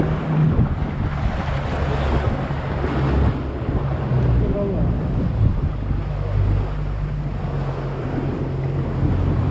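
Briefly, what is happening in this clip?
Small motorboat under way: its engine runs steadily, with water rushing and splashing along the hull and wind buffeting the microphone.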